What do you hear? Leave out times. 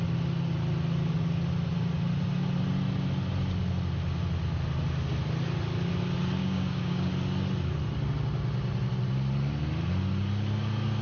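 Side-by-side UTV engine running under varying throttle, its pitch rising and falling repeatedly as it speeds up and slows.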